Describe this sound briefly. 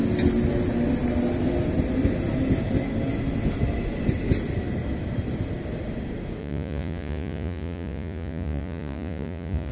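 JR 115-series electric multiple unit pulling away from a station. Its traction motors give a whine that rises in pitch as it accelerates past, over a steady rumble of wheels on rail.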